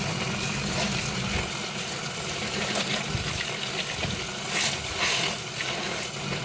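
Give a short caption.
Tap water running into a stainless steel sink of soapy water while hands squeeze and scrub a soaked plush toy under the stream.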